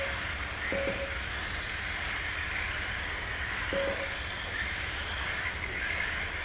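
Small electric RC race cars running, a steady whirring hiss of motors and tyres. Three short identical beeps cut through, one near the start, one about half a second in and one about three and a half seconds in, typical of a lap-timing system as cars cross the line.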